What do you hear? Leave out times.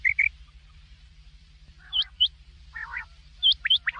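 Quail calling.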